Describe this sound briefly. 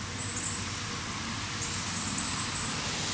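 Steady outdoor background noise: a low hum under a broad hiss, with short high-pitched buzzes now and then.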